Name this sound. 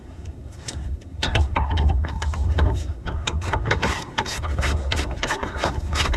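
ratchet wrench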